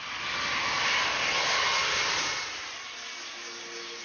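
Jet airliner engines running: a rushing roar with a steady whine over it, loud at first and fading away after about two and a half seconds.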